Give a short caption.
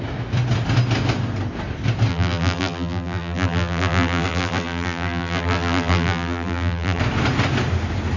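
Double-stack intermodal freight train rolling past, its wheels hammering over the rail crossing diamonds in a repeated heavy clatter.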